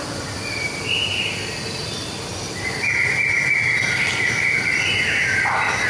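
Young macaque screaming during a scuffle with another: a long, high-pitched scream that starts about two and a half seconds in and briefly drops lower near the end.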